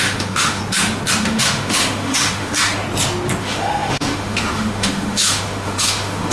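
Close-up mouth sounds of a person chewing a spoonful of soft chopped raw fish paste: wet smacking clicks at about two to three a second, stopping near the end.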